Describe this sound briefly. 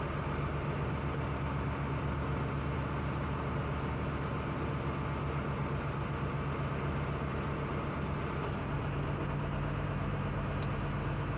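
Machinery running steadily with a constant low hum.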